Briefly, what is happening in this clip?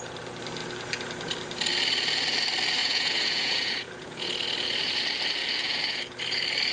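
Wood lathe running steadily while a hand-held turning tool cuts a spinning redwood blank to round it. It makes a run of cuts early on.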